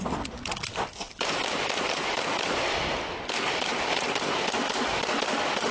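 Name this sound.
handgun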